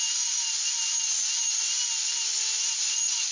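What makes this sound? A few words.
power tool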